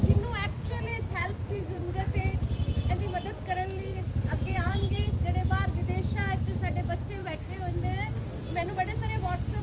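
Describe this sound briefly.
A woman talking over a low vehicle engine running nearby.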